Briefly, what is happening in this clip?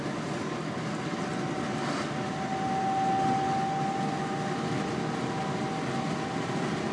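Class 323 electric multiple unit running at speed, heard from inside the carriage: a steady rumble of wheels on track with a faint whine from the traction equipment.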